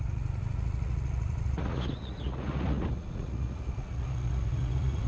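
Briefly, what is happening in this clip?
Honda Rebel motorcycle engine running steadily while riding, with road noise.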